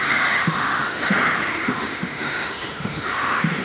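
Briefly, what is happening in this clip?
Crows cawing over and over in the background, with the dull thuds of a horse's hooves cantering on soft arena footing.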